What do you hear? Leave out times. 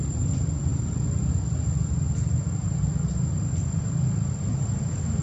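Steady low rumble with a constant high-pitched whine over it, unchanging throughout.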